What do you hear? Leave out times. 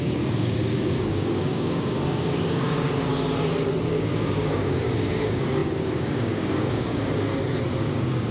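A field of USRA limited modified dirt-track race cars, V8 engines running together as they circle the oval. Their many engine notes rise and fall over one another without a break.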